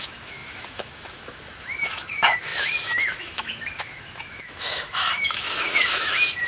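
A bird calling the same short, bending whistled note over and over, in two runs. Through it come crisp crunching and smacking clicks from someone chewing lettuce-wrapped roast pork with an open mouth.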